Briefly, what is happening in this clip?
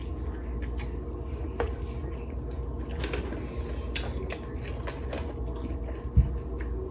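A person chewing and biting into a sandwich, with scattered short crunchy clicks of eating. A faint steady hum runs underneath.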